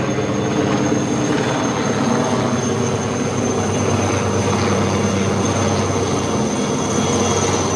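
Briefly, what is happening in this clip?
Helicopter flying overhead: a steady rotor and engine sound with a high whine over it.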